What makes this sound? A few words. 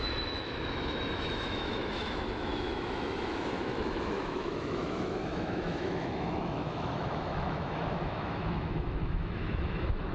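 jet airliner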